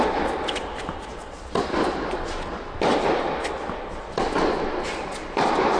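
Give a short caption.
Tennis rally: a ball struck back and forth by rackets.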